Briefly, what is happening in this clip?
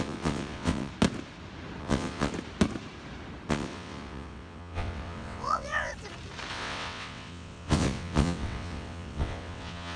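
Water running over a small rock cascade.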